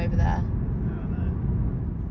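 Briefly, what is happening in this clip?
Road and engine noise inside a moving car.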